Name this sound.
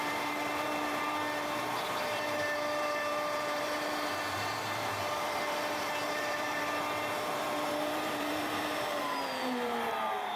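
CNC router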